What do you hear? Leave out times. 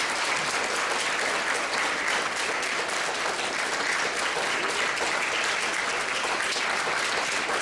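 A large congregation applauding steadily and without a break, a long run of sustained clapping.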